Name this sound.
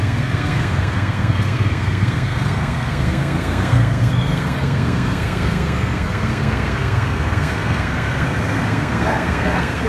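traffic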